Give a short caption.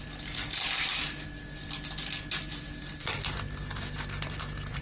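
Dry, brittle flatbread being broken and crumbled by hand into a bowl of yogurt soup.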